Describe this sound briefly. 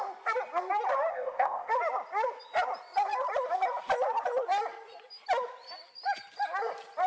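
A pack of bear hounds barking together at the base of a tree where they have treed a bear, with many overlapping barks and howls.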